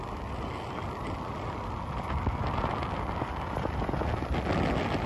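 Wind buffeting the microphone, an uneven low rumble with scattered handling clicks and one sharp knock about halfway through.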